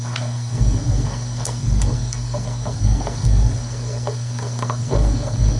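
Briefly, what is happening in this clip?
Small plastic curtain-track parts being handled and snapped together by hand on a wooden bench: scattered sharp clicks and soft taps over a steady low hum.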